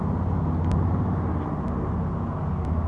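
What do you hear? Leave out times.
2014 Chevrolet Camaro SS's 6.2-litre V8 engine and exhaust running at low revs as the car rolls slowly, a steady low rumble that rises and falls a little in pitch.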